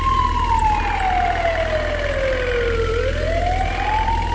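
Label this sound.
siren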